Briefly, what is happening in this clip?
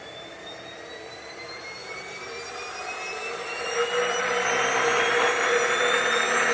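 Nissan Leaf electric drive motor and gearbox spinning up toward about 8,000 RPM: a high whine climbs steadily in pitch.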